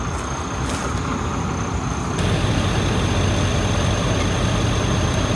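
Heavy truck engine idling with a steady low rumble, getting a little louder about two seconds in. A single footstep is heard about a second in.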